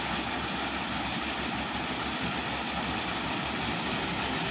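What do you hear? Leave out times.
New Holland 8080 combine harvester running while it unloads wheat from its raised unloading spout onto a pile.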